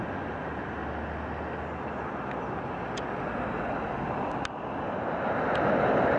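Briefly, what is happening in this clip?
Road traffic: a heavy truck fading into the distance.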